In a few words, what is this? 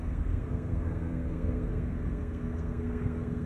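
engine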